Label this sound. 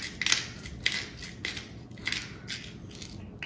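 pepper grinder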